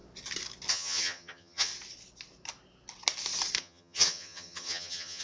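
A sheet of paper being folded into thirds by hand: rustling, with several sharp crackles as the folds are pressed into creases and short quiet gaps between.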